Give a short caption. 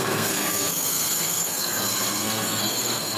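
Steady machine-shop din from machinery running nearby: a continuous rasping, grinding noise with a faint high whine.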